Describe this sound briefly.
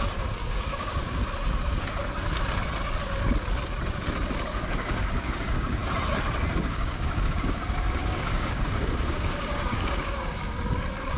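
Stock Sur-Ron electric dirt bike riding downhill on a dirt trail: its motor whine wavers up and down with speed over a steady low rumble of wind and rough ground.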